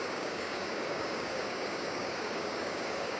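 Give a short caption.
Rushing mountain stream and small waterfall.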